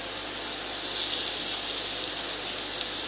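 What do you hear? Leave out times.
Battered prawn fritters deep-frying in hot oil in a kadai.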